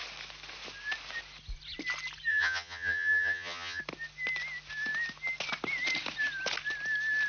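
A person whistling a wavering tune, starting about a second in and continuing with held, trilled notes, over scattered light clicks and knocks.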